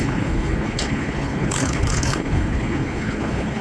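Handling noise of a small hand tool on a work surface: a couple of isolated light clicks and a brief rustle, over a steady low hum.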